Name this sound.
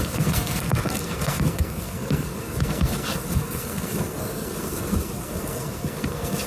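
beehive frames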